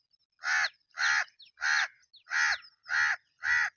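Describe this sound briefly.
House crow cawing.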